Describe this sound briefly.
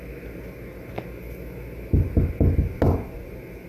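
Domestic cats meowing and yowling in several short bursts.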